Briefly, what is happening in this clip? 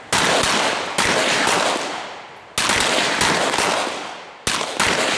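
Volleys of revolver shots from a line of shooters firing large-frame revolvers together.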